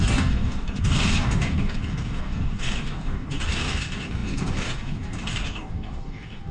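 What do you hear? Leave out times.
Inside a 2007 MAN NL313 CNG city bus under way.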